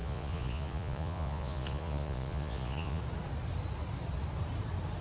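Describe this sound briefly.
Insects droning steadily at one high pitch, with a few short bird chirps, over a steady low rumble.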